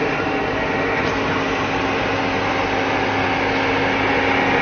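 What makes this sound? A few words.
machine hum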